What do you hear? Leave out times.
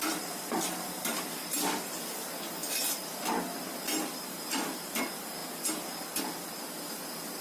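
Metal utensil clicking and tapping irregularly against a wire mesh frying basket as dried coconut slices are stirred in hot oil, over a faint steady hiss of oil frying.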